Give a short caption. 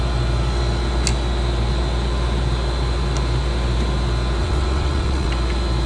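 Steady low mechanical hum of workshop equipment, with a few faint clicks as a gunsmith screwdriver turns the lock bolts in.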